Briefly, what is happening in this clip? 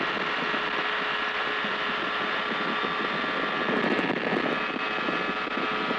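FlightStar ultralight's engine and propeller running at a steady high power through the takeoff roll and climb-out, an even drone that holds one pitch.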